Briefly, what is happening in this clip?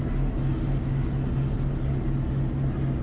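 Fendt tractor's diesel engine running at a steady speed, heard from inside the cab while driving.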